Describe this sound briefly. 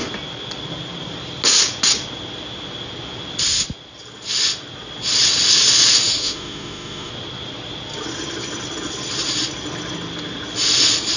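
Compressed shop air hissing from a tire-inflator chuck pressed onto a WD-40 aerosol can's valve, forcing air back into a can that has lost its pressure.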